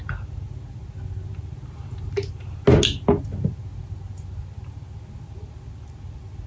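Sharp knocks of a plastic shaker cup set down on a desk, loudest about two and a half seconds in, then two more quick knocks near the end, over a low steady hum.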